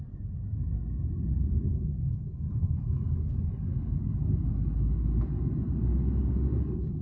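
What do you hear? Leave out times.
Low, steady rumble of a car driving, heard from inside the cabin.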